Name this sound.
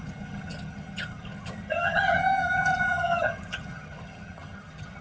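rooster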